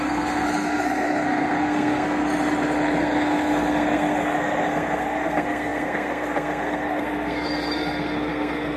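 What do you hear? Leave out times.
Large horizontal-spindle milling machine running, its dovetail cutter milling cast iron.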